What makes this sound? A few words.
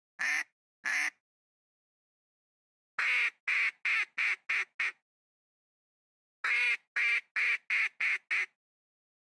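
duck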